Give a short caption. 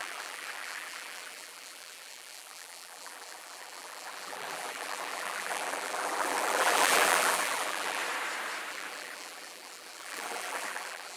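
Gentle sea waves washing up over a pebble beach, each one swelling in a hiss over the stones and drawing back.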